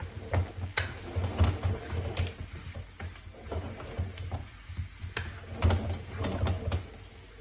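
A spatula stirring Brussels sprouts, tomato and shallots in a frying pan over the heat, with irregular scrapes and knocks against the pan over a sizzle.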